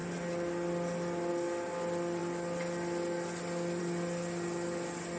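Hydraulic power unit of a metal scrap baler running with a steady hum, its pitch dipping briefly about one and a half seconds in.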